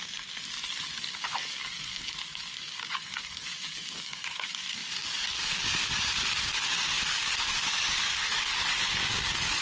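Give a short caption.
Vegetables and a sausage sizzling in a small camping frying pan over a wood fire.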